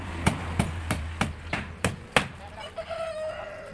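Hammer blows on wooden column formwork, about three a second, stopping after a couple of seconds. Near the end a rooster crows once, one held call falling slightly in pitch.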